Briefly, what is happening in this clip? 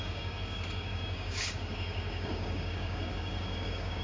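Indian Railways diesel locomotive and train running alongside the platform.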